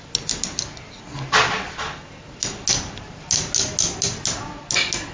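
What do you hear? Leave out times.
A run of sharp, irregular clicks and taps.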